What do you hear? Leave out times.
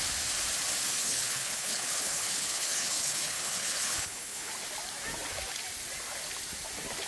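Steady rushing of a waterfall and a shallow rocky river flowing.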